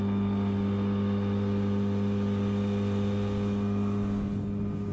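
Small boat's outboard motor running under way at a steady pitch and speed.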